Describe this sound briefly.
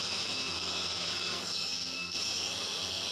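Electric mini food chopper running, its motor and blade whining as they purée a thick broccoli and cream sauce.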